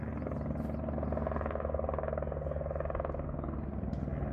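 Helicopter approaching, its rotor beating in a rapid, steady chop.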